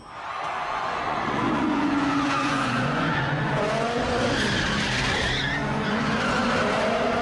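A car drifting: the engine revs, its pitch rising and falling, under a steady screech of sliding tyres.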